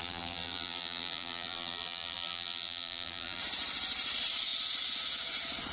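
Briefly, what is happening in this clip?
Homemade circular sawmill running steadily as its blade saws a slab off an acacia log.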